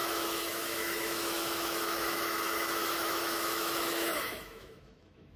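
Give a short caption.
Handheld hair dryer blowing steadily on the hair, a rush of air with a steady motor whine.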